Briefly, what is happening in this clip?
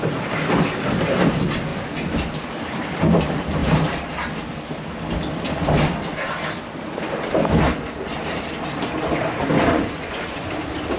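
Catamaran hull working through rough seas: a steady rush of water and rattling motion noise with irregular knocks and thuds as the boat pitches into the waves. The hull is taking on sea water.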